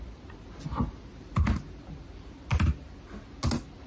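Computer keyboard keys pressed a few times: four separate clicks about a second apart, the first faint, the others quick double ticks.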